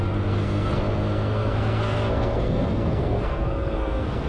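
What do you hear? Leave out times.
Vehicle engine under way, its pitch rising and falling several times as it speeds up and eases off.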